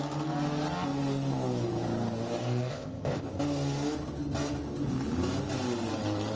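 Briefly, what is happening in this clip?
Demolition derby car engines revving hard and unevenly as the wrecked cars push against each other, the pitch rising and falling over and over.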